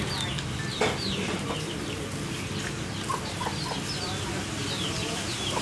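Chickens clucking and peeping, with short, falling high chirps repeating throughout and a few lower clucks in the middle. A single knock about a second in.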